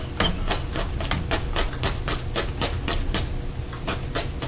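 Fan brush tapping against a stretched oil-painting canvas, dabbing highlight onto a painted evergreen: a quick run of light taps, about four a second, thinning out near the end.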